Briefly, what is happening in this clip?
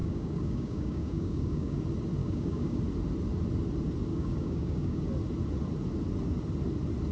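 Cabin noise of a Boeing 737-500 taxiing after landing: a steady low rumble from its CFM56 engines at taxi power and the rolling airframe.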